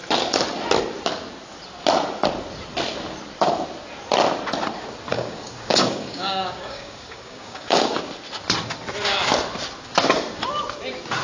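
A padel ball hit back and forth with solid padel rackets during a rally: a string of sharp pops, irregularly spaced, with the ball's bounces in between, the hardest hit about two thirds of the way in.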